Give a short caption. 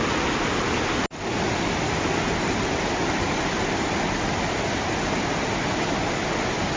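Fast mountain stream rushing and churning over boulders: a steady, unbroken roar of white water.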